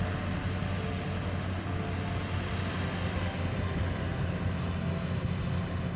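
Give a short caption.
Rice combine harvester's engine running steadily, a constant low drone.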